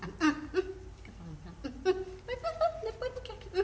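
Children's high-pitched voices talking and giggling, with no clear words, and a scattering of small clicks.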